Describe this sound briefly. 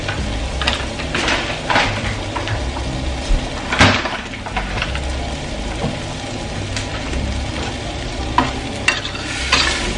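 Butter, onions and peppers sizzling in a stainless steel sauté pan as flour is worked in to start a roux.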